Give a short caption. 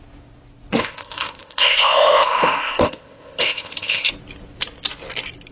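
Hard plastic toy vehicles and robot parts clicking and knocking as they are handled and set down on a desk.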